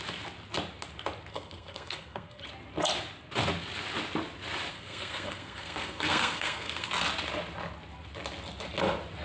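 Bubble wrap and plastic bag crinkling and rustling as they are pulled off a boxed PC case. Cardboard scrapes and several sharper knocks come through the rustle.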